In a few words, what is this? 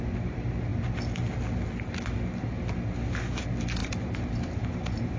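cat playing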